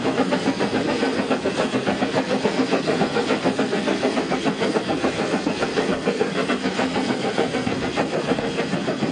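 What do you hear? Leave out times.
SECR P class tank engine working steam on the move, heard from its footplate: a steady stream of rapid, even exhaust beats over the running noise of the train.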